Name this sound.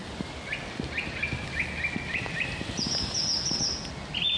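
blackbird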